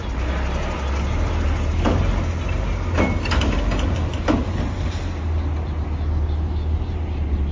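Heavy diesel earthmoving machinery running with a steady low rumble. A few sharp knocks come between about one and a half and four and a half seconds in.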